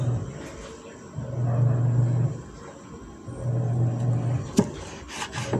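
Kitchen knife slicing through a tomato on a wooden cutting board, the blade scraping against the wood, with a few sharp knocks of the blade on the board near the end. A low hum swells and fades about every two seconds.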